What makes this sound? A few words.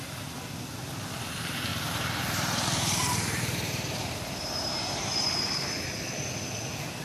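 vehicle engine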